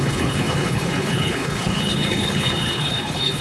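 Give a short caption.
Busy road traffic.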